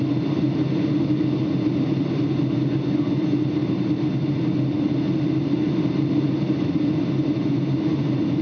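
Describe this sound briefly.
Steady cabin noise inside a Boeing 757 in flight on its descent: a constant low drone of engines and rushing airflow, with faint steady high tones above it.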